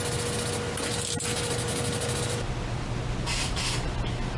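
Aerosol spray-paint can hissing in a steady stream that cuts off about two and a half seconds in, then one short spray about a second later.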